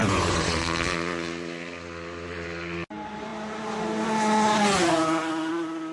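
Classic racing motorcycles passing at speed on a road course: one engine note falls in pitch as it goes by, the sound breaks off sharply about two and a half seconds in, then a second bike comes through with the same falling pitch as it passes.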